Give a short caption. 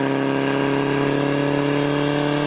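Portable fire-sport pump engine running hard.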